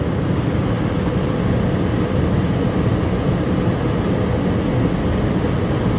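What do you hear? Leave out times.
Steady in-flight cabin noise of an Airbus A319-111, heard at a window seat over the wing: the low hum of its CFM56 engines and the rush of air past the fuselage.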